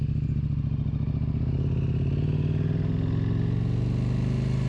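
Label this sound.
vehicle engine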